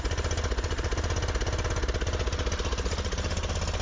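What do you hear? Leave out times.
Craftsman LT1500 riding mower engine running steadily, its carburetor's low-side jet freshly drilled out to cure surging. It runs a little better but still not at its best.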